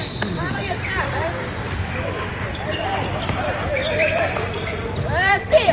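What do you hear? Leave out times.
Live basketball game sounds in a gym: a basketball bouncing on the hardwood court while players and spectators call out. The sound echoes around the large hall.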